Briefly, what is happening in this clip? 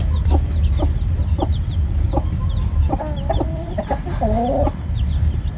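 Chickens clucking in quick runs of short calls, with chicks peeping thin and high.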